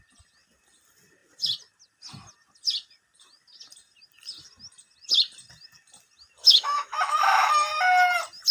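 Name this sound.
rooster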